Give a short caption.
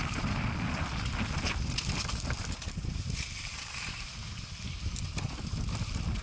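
Mountain bike descending a rocky, gravelly trail: wind buffets the helmet-mounted camera's microphone in a heavy low rumble, with tyre crunch and sharp knocks and rattles from the bike as it goes over stones and rock steps.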